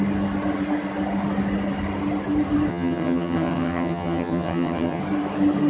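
Pet food extrusion production line machinery running: a steady machine hum with two constant low pitches over an even mechanical noise.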